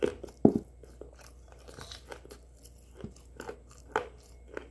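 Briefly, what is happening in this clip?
A person chewing something crunchy close to the microphone.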